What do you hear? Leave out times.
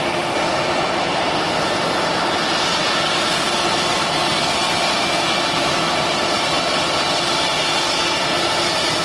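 Airbus A319 jet engines at taxi power: a steady rushing whine.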